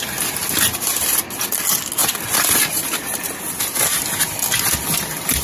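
Aluminium foil crinkling and rustling as it is unwrapped by hand from a bread roll, in irregular crackles with one sharper crack near the end before it stops.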